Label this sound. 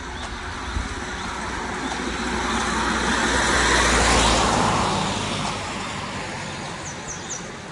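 car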